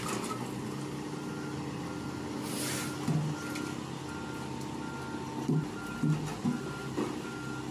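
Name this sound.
excavator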